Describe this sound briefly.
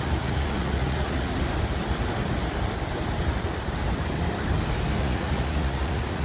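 Steady roar of Niagara Falls and the rushing rapids at its brink: a dense, unbroken rumble of falling and churning water.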